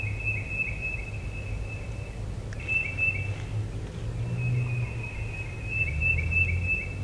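A high, steady trilled call from a small animal, repeated three times with short breaks, each trill lasting from under a second to about three seconds. A constant low rumble runs underneath.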